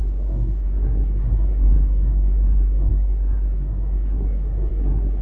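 Steady low rumble of a semi truck's diesel engine idling, heard from inside the cab.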